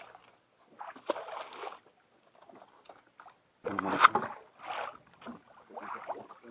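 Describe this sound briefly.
Water lapping and splashing against a small boat in irregular surges, with a few sharp knocks in between.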